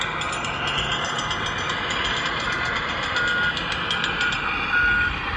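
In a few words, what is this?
reversing alarm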